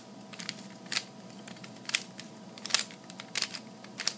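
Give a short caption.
Plastic 3x3 Rubik's cube being turned by hand.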